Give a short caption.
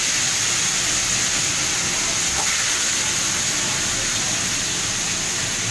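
Fish pieces going into hot oil in a frying pan.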